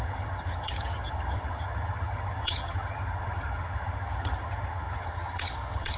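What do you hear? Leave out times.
Flint knapping.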